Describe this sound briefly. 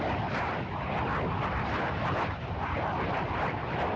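F-16 fighter jet's afterburning turbofan flying past and climbing away, the jet noise building to a loud, crackling roar and wavering with sweeping tones as the aircraft moves off.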